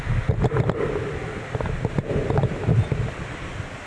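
Microphone handling noise as hands grip and shift stand-mounted microphones: an uneven low rumble with scattered clicks and knocks.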